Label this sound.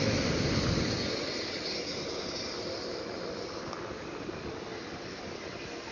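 steam locomotive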